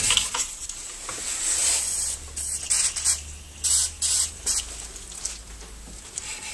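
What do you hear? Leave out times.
Hand sanding a high-speed-steel knife blade with sandpaper wrapped around a block, quick back-and-forth rubbing strokes. It comes in several passages with short breaks.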